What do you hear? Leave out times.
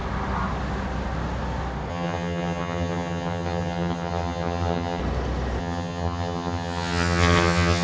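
Low, steady engine drone of an inland tanker barge moving slowly into a lock chamber, under a haze of wind and water noise.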